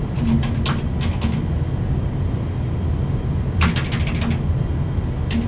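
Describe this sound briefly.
Light clicks and taps in short scattered clusters over a low steady hum.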